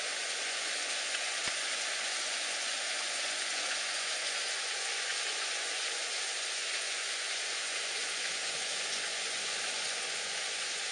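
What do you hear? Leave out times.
Heavy rain pouring down in a thunderstorm: a steady, dense hiss.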